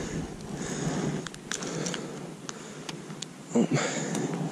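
Hands unhooking a largemouth bass and working a soft-plastic craw lure free: a few small sharp clicks and light rustling over a faint steady hiss, with a brief louder breathy noise just before four seconds in.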